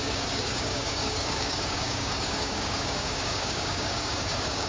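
Steady din of fish-processing machinery and conveyor belts running, with a constant low hum.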